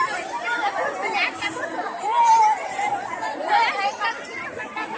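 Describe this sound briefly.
A large crowd of people talking all at once: a continuous babble of many overlapping voices with no single speaker standing out.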